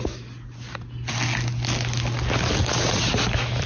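Handling noise as a phone camera is picked up and repositioned: rustling and crinkling with a few light knocks, quieter in the first second.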